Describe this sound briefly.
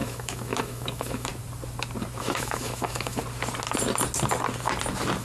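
Crunchy chewing of a peanut, pumpkin-seed and blueberry nut cluster close to the microphone, in crackly bursts over the first two-thirds.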